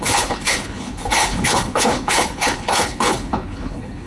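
A carrot being grated by hand on a flat handheld grater: quick rasping strokes, about three or four a second, pausing briefly near the end.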